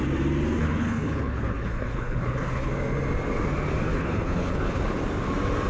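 Triumph Street Triple 660 S three-cylinder engine running as the motorcycle rides along, with wind noise rushing over the microphone. The engine note holds fairly steady and shifts a little about two and a half seconds in.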